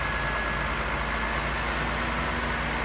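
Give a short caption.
Heavy diesel engines of earthmoving machinery running, their pitch rising and falling.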